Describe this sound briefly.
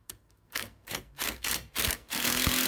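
Ratchet wrench clicking in about ten bursts of varying length as the bolts holding a new lower ball joint are run down tight.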